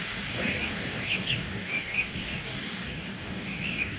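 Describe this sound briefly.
Small birds chirping on and off over a faint steady background hiss and low hum, an outdoor ambience bed.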